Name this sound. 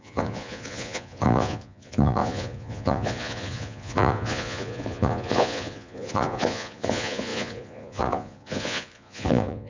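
plastic bag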